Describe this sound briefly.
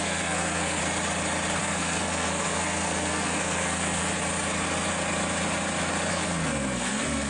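Kubota BX25D sub-compact tractor's three-cylinder diesel engine running steadily as the loader backhoe drives across gravel.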